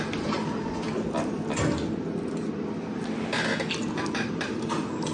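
Light clatter and rustling of handling cardboard cut-outs and a plastic tub, scattered small knocks with a slightly louder one about one and a half seconds in, over a steady low hum.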